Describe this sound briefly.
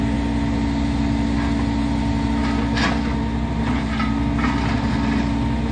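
The engine of heavy track-work equipment running steadily.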